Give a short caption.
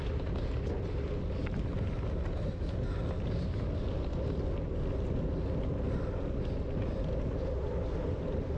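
Wind buffeting the microphone of a camera on a moving mountain bike, over a steady low rumble of knobby tyres rolling on a dirt and gravel forest road.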